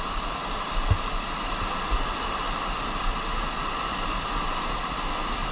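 Ocean surf washing up over the sand: a steady rushing hiss with no break.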